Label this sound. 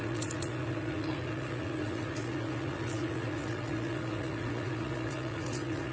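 hum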